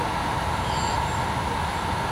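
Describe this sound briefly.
Steady background rumble and hiss with a constant mid-pitched hum running underneath; no distinct hoofbeats stand out.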